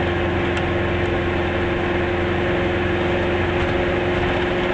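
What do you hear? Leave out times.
Car engine running and tyre noise on the road, heard from inside the cabin while driving at a steady speed. The engine note drifts slightly up and down.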